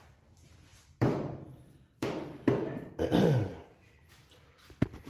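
Handheld phone being handled and moved against clothing: about five sudden thumps, each trailing off into rubbing noise.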